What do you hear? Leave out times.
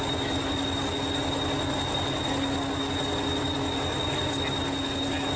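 Class 201 'Hastings' diesel-electric multiple unit 1001 standing with its diesel engine idling: a steady, even throb with a constant hum over it.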